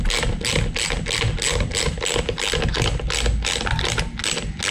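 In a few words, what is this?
ratchet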